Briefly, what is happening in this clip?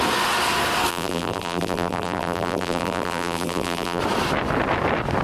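Wind buffeting the microphone: a loud, continuous rough rumble.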